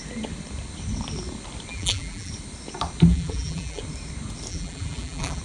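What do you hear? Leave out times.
Close-up mouth sounds of someone eating chow noodles.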